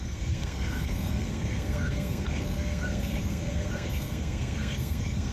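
Insects chirping in short high-pitched pulses that repeat irregularly about twice a second, over a steady low rumble.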